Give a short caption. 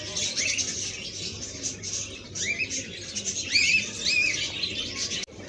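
Sliced onions sizzling and crackling in hot frying oil in a pan, with birds chirping repeatedly over the sizzle.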